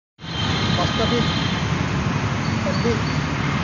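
Outdoor roadside ambience: a steady rumble of road traffic with faint, distant voices, beginning about half a second in.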